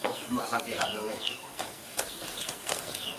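Chickens clucking and peeping in the background: a scattered series of short, high, falling chirps.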